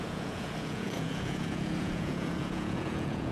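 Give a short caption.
Boeing 737-800's twin jet engines running with a steady, loud roar.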